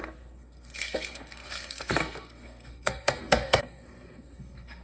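Crumbly ground carrot, raisin, oat and nut mixture tipped and scraped with a spatula out of a blender jar into a plastic bowl, making a rustling scrape. Near the end come four quick sharp taps, about four a second.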